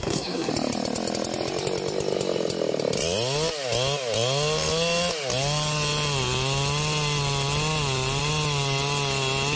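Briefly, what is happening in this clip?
Large two-stroke chainsaw running at full revs, cutting through trembesi (rain tree) wood; its engine pitch dips and climbs back several times as the load in the cut changes.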